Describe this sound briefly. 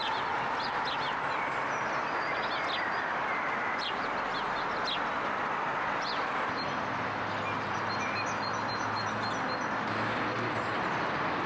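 Outdoor city ambience: a steady distant traffic hum with small birds chirping in short, scattered calls. The background level jumps abruptly a few times.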